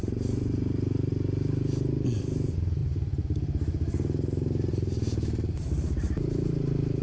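Yamaha NMAX 155 scooter's single-cylinder four-stroke engine running at low riding speed, a steady pulsing drone, with a few short rattles and clatters along the way.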